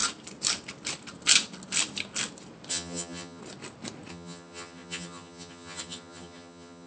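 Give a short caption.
Close-miked eating of crunchy food.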